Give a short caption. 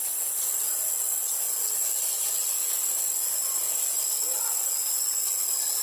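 Steady outdoor hiss with a continuous high-pitched insect drone.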